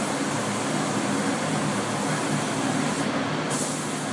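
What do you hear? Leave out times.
Compressed air hissing steadily through a gravity-feed paint spray gun as it sprays, with a steady low hum underneath.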